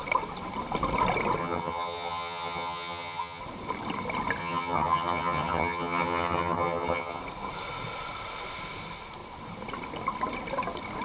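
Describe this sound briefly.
Scuba diver's regulator breathing heard underwater.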